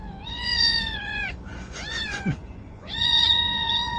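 Cat meowing: two long, drawn-out meows with a short one between them.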